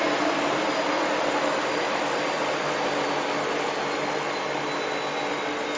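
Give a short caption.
Sebo Felix upright vacuum cleaner running on a shag rug with its powerhead brush, a steady whine over rushing air.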